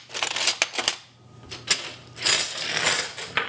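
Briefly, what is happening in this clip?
Stainless steel spoons and forks clinking and jingling as they are handled, dropped into a cutlery organizer and picked up from a countertop.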